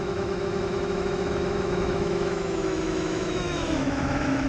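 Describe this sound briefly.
Brushless motors and propellers of a 215-size quadcopter, heard from its onboard camera: a buzzing whine whose pitch rises and falls with throttle.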